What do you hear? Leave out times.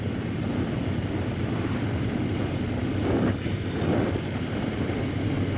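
Harley-Davidson Fat Bob's V-twin through a KessTech ESM3 exhaust in its legal mode, heard from the rider's helmet.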